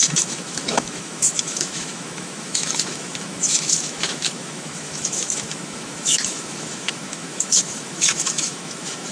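Protective film being peeled by hand off small laser-cut acrylic pieces: short crackly rustles in scattered bursts, with small clicks and a sharp tap about a second in.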